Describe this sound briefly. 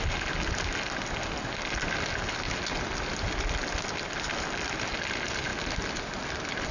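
Small campfire of twigs and sticks burning, crackling with scattered sharp pops over a steady hiss.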